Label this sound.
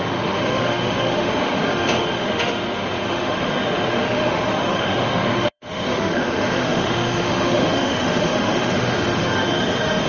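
industrial machinery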